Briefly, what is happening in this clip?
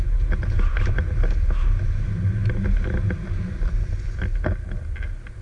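Wind buffeting a GoPro's microphone in a steady low rumble while a snowboard slides and turns through deep powder snow, with a hiss of snow and a few sharp knocks and scrapes.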